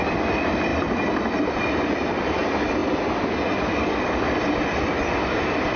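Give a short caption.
Oil train of rail tank wagons passing close on a curve behind a 422 class diesel locomotive.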